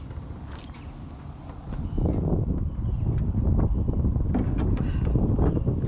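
Wind buffeting the camera microphone, getting much louder about two seconds in, with scattered light knocks and scrapes from a small wooden cabinet being carried and handled.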